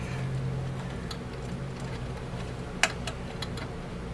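A few light clicks and taps of fingers handling wires and a switch inside a sheet-metal case, the sharpest a little past two and a half seconds in, over a steady low electrical hum.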